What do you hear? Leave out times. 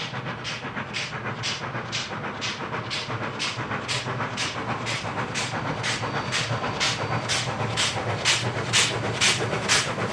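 Steam locomotive 3265, a 4-6-0 passenger engine, working a train past.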